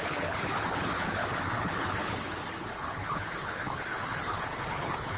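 Shallow mountain stream rushing and splashing down over rocks in small cascades, a steady sound of flowing water.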